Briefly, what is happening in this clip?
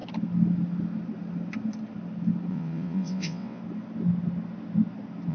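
Small screws being undone from a laptop's plastic bottom case: scattered light clicks and ticks of the screwdriver and loose screws, over a steady low hum.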